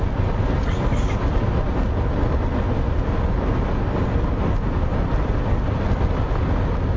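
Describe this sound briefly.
Steady low road and engine rumble of a Mercedes-Benz car driving at speed, heard from inside the cabin.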